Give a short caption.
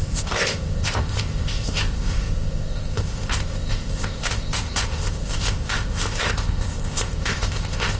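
A deck of tarot cards being shuffled by hand.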